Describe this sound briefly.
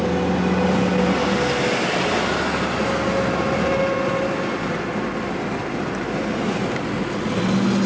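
Car driving along a road, heard from inside the cabin: steady engine and tyre noise.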